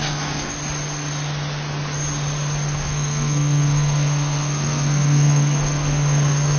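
An insect buzzing on one continuous high-pitched note, breaking off briefly about one and a half seconds in and then resuming. Under it is a steady low hum that grows a little louder midway.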